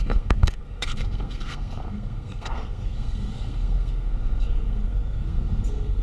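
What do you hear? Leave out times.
Car driving, heard from inside the cabin: a steady low road and engine rumble.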